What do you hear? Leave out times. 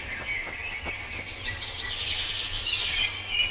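Woodland ambience of birds chirping and calling.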